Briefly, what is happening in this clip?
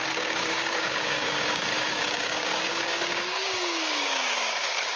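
WORX WG305 14-inch corded electric chainsaw cutting through a dry log: a steady motor whine that wavers as the chain bites, over the rasp of the chain in the wood.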